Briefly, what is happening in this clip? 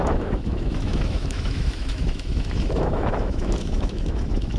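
Wind buffeting the microphone of a mountain-bike rider's camera on a fast descent, a steady low rumble, with many short rattles and knocks from the bike over the rough trail.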